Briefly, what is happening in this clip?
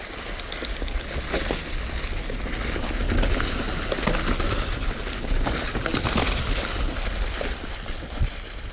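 Commencal Meta V4.2 mountain bike rolling fast over dry fallen leaves on a descent: a continuous crunching and crackling from the tyres, peppered with rattling clicks and with wind rumbling on the microphone.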